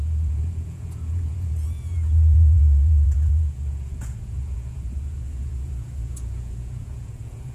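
A kitten mews faintly once, about two seconds in, over a steady low rumble that swells loudest for a second or so in the middle.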